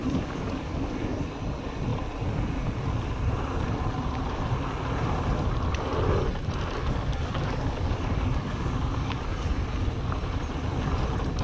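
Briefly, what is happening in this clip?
Wind buffeting a GoPro Hero7's microphone and tyres rumbling over a dirt trail as a mountain bike rides downhill.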